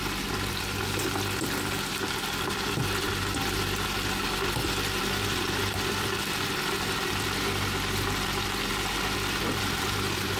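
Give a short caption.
Battered pollock fillets frying in hot oil in an electric deep fryer: a steady sizzle that swells slightly over time.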